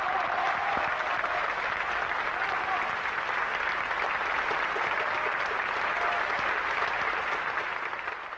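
Large audience applauding steadily right after the final orchestral chord of the aria, with a few voices calling out over the clapping, fading out at the very end.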